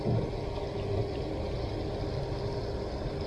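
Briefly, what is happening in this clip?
Steady rush of a small river's flowing water, with a few faint ticks.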